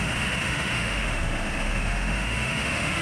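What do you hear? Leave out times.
Heavy diesel engines of a tipper truck and a backhoe loader running steadily.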